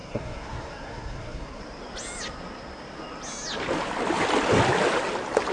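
Water splashing and rushing, faint at first and growing louder over the second half, with two short high arching calls, one a little over two seconds in and another about a second later.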